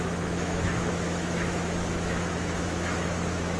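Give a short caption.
A steady low electrical hum, like a fan motor, with faint, regularly repeated swishes of milk streams squirting into a metal bucket as a buffalo is milked by hand.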